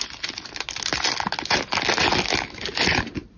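Plastic wrapper of a Match Attax trading-card packet being torn and crumpled by hand, loudest about halfway through. It dies away near the end to a few light clicks of the cards.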